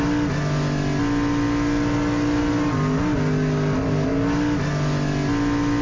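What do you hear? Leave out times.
A 1964 Chevelle drag car's engine heard from inside the cabin: a low, steady rumble while staged.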